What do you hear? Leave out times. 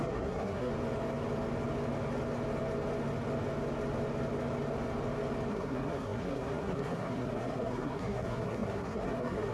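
Bathroom ceiling light-and-fan combo unit running: a steady hum with several held tones over an even rush of air.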